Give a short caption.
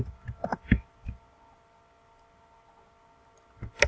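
Computer keyboard keys and mouse clicks while code is typed and copied.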